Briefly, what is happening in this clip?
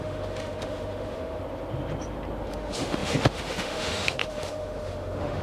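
Motorhome creeping forward in low gear, heard from inside its cab: a steady low engine and drivetrain hum, with scattered clicks and rattles.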